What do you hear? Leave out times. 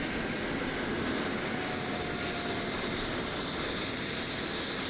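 Airbus H135 helicopter on the ground during start-up, its turbine engines and main rotor running.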